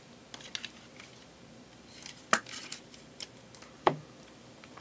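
Sports cards and their plastic holders being handled: sparse faint clicks, with two sharper taps about two and a half and four seconds in.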